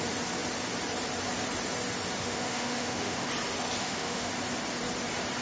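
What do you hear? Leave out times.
Steady industrial drone of meat-works boning-room machinery and ventilation: a continuous rushing noise with a hum of several held tones underneath, unchanging throughout.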